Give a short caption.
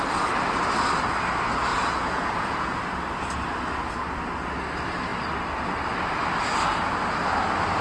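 Steady outdoor street noise, a wash of distant traffic.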